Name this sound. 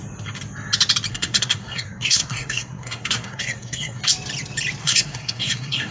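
budgerigar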